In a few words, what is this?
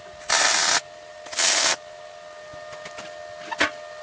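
compressed air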